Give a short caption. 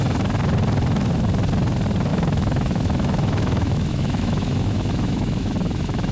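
Sikorsky CH-53E Super Stallion, a three-engine heavy-lift helicopter, running close by: a steady, loud, low rotor and engine noise as it hovers low over the ground and flies off.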